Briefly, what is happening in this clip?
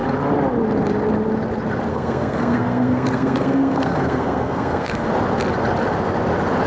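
Street traffic and wind on the microphone of a moving bicycle's camera: a steady rush of noise.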